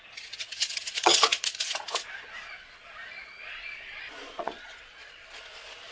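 A quick run of sharp metallic clicks and clinks from lightweight tent poles being fitted together as a small tent is pitched, followed by a single short knock about four and a half seconds in.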